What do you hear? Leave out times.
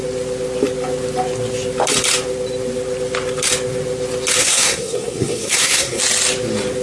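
Camera shutters firing in rapid bursts, heard as irregular runs of fast clicking that start and stop throughout, over a faint steady hum.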